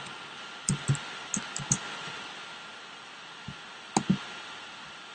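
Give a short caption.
Computer keyboard keystrokes typing a short line of text.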